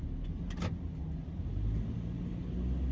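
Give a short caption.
Car driving on a town street, heard from inside.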